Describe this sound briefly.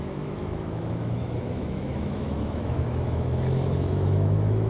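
Race convoy cars and vans driving past one after another at low speed, a continuous engine hum that swells and fades as each vehicle goes by.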